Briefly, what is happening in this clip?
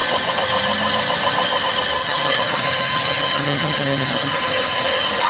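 Electric blender motor running at speed, its blades churning soaked crushed red chillies in vinegar into a wet paste inside a glass jar. A steady whine over the churning.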